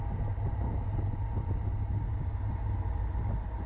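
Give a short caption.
Steady wind rushing and buffeting over a bicycle-mounted action camera's microphone on a fast road-bike descent, heavy and low, with a few sharp ticks scattered through it.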